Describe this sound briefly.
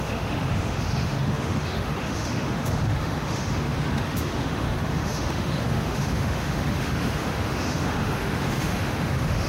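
Outdoor city ambience: a steady low rumble of distant traffic.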